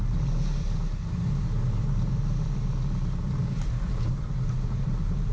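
Sportfishing boat's engines running with a steady low rumble, with water churning and splashing at the stern.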